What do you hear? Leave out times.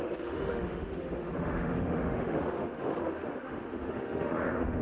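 The Rolls-Royce Griffon V12 piston engine of a Supermarine Spitfire FR Mk.XVIIIe running steadily as the fighter flies past overhead: a loud, continuous engine drone with propeller noise.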